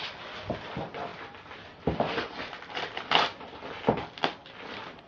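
A dog chewing and crinkling a plastic-wrapped packet held between its front paws: irregular crackling and crunching, loudest just under three and a half seconds in.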